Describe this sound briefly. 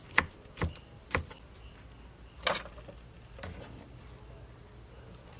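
Cleaver mincing snakehead fish flesh on a wooden chopping board.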